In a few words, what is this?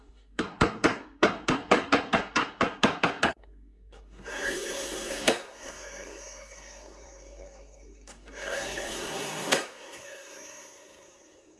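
power tool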